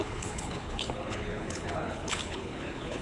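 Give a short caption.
Clear plastic fork clicking and scraping against a clear plastic bowl of green papaya salad, in scattered short clicks, with quiet chewing.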